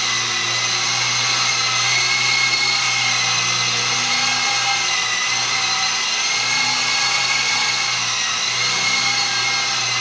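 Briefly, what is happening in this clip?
FMA Direct Dragonfly 5 micro electric RC helicopter in flight: a steady, high whine of its electric motor and spinning rotors.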